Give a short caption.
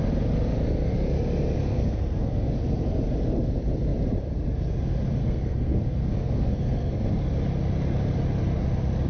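Honda CRF250L's single-cylinder four-stroke engine running steadily under way, its pitch easing down and rising again a few times as the throttle is worked.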